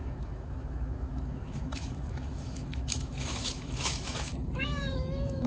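A cat meowing: one long, wavering call about four and a half seconds in, then a short lower call at the very end, a cat asking for food. A few soft rustles and clicks come before it.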